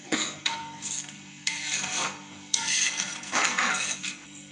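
A spoon stirring dal in a stainless steel pan, scraping and clinking against the metal in several irregular strokes.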